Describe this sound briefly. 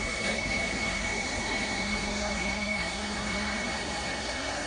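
Four-axis CNC wood lathe running, its rotary cutter heads turning wooden workpieces: a steady low hum and a high whine over the noise of cutting.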